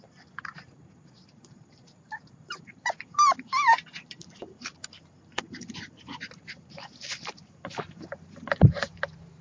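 Puppies about 40 days old yelping in a few short, high bends of pitch about three and a half seconds in. Many short scuffs and knocks of handling and pawing at the camera surround the calls.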